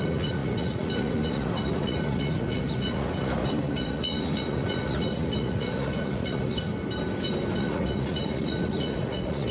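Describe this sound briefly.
Grain hopper wagons rolling through a level crossing: a steady rumble with occasional wheel knocks. Throughout, the crossing's McKenzie & Holland teardrop bell rings in quick, even strokes, as it does while the gates are down.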